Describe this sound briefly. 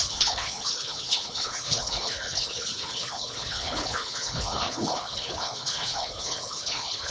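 Water running steadily out of an RO water purifier's tubing while the reverse-osmosis membrane is flushed, a faint even hiss. A couple of knocks.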